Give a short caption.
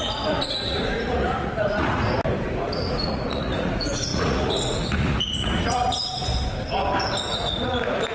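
A basketball being dribbled and bounced on a gym floor during a game, with indistinct voices of players calling out, all echoing in a large hall.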